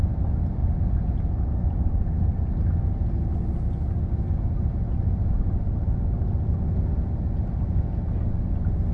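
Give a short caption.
Onboard running sound of a KiHa 48 500-series diesel railcar.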